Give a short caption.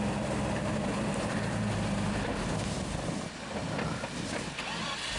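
Land Rover Discovery I engine running at low revs in low-range first gear as the truck works back and forth in deep snow.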